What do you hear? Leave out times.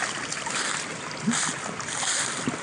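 Shallow rocky creek trickling steadily, with scattered small splashes and patters as a small dog wades and steps in the water.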